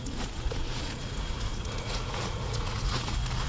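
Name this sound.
knife chopping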